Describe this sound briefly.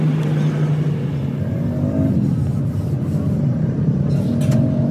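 An engine running steadily, its low hum shifting in pitch a few times.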